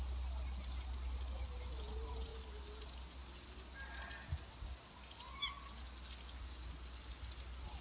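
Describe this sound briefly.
A chorus of cicadas, a steady high-pitched shrill that holds unbroken at an even level.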